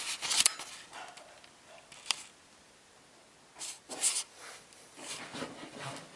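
Cavalier King Charles spaniel digging and scratching at a fabric blanket, its paws and claws rustling and scuffing the cloth in irregular bursts, with a brief lull in the middle.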